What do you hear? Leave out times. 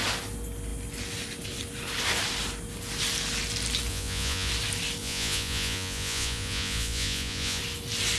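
Bacon grease sizzling on a hot Blackstone flat-top griddle while it is wiped with a paper towel and burger buns are pressed down to toast, with a faint steady hum underneath.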